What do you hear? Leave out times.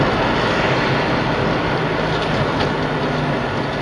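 A car driving through town, heard from inside the cabin: steady engine hum and tyre noise.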